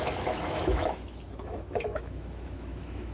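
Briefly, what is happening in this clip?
Knife cutting potatoes, with chunks dropping into a metal pot in scattered clicks and knocks.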